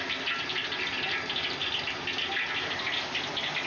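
Steady rushing and hissing of a busy wok station: water running from a tap onto the stainless-steel stove top, with the gas burners going under the woks.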